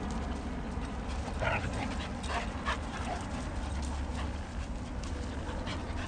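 Two young dogs, a Rhodesian Ridgeback and a Presa Canario, play-fighting, with several short vocal sounds from the dogs, the loudest about one and a half seconds in, over a steady low rumble.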